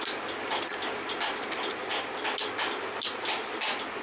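Popcorn dipped in Nutella being chewed: irregular soft crunches and small clicks over a faint steady hiss.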